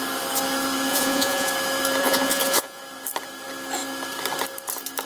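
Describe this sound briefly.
Ford 4.0-litre V6 idling steadily, with scattered light clicks and knocks from a tool working up in the wheel well.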